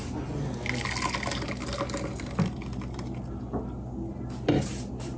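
Blended boiled-chili purée pouring from a plastic blender jar into a ceramic bowl, a steady liquid pour. A single sharp knock near the end.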